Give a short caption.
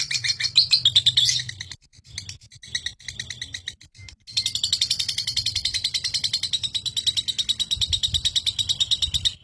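Lovebird singing its long 'ngekek' chatter: a fast, unbroken run of high, shrill repeated notes.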